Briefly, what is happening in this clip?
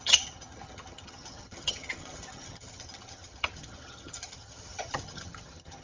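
Wooden spoon stirring a thick soup in an enamelled pot, with a few scattered light clicks and knocks of the spoon against the pot.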